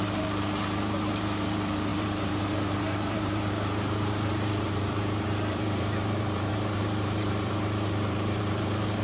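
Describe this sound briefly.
Motor-driven multi-purpose chopper-shredder running steadily as it shreds green plant material, a constant low hum with no let-up.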